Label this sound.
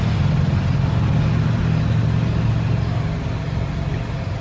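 DC motor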